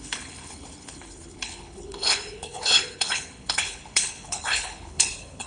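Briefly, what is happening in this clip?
Thuthuvalai leaves, dried red chillies and spices sizzling as they are dry-roasted in a small iron kadai and stirred with a steel spoon.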